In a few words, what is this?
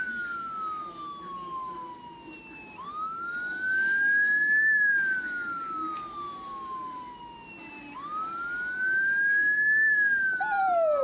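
siren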